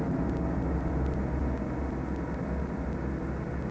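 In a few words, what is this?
rumble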